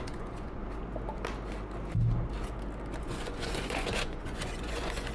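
Unpacking handling noise: cardboard box flaps and polystyrene packing blocks rustling and scraping as an iron and its cord are lifted out, with one dull thump about two seconds in.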